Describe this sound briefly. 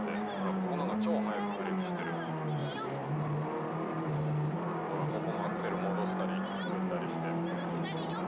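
Honda Integra Type R DC2's four-cylinder VTEC engine heard from inside the cabin, running hard on a gravel rally stage, its pitch dropping and climbing again several times with gear changes and throttle. Sharp ticks of loose gravel hitting the car come through now and then.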